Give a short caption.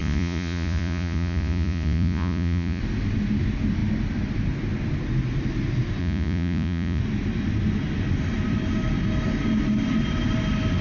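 ICE 3 high-speed train rolling slowly into the platform close by, a steady rumble of wheels and running gear that grows louder as the cars pass.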